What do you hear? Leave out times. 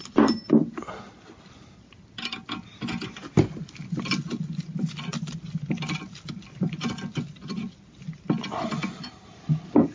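Scattered metal clicks and knocks from a valve spring compressor and hand tools being worked on a BMW N54 aluminium cylinder head as its valves are taken out.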